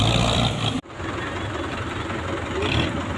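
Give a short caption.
Belarus tractor's diesel engine working under load, pulling a loaded trolley.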